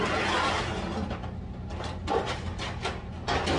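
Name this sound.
household handling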